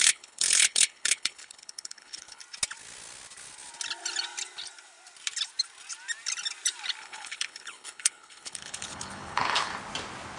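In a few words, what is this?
chisel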